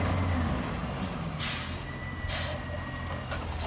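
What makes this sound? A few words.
garbage truck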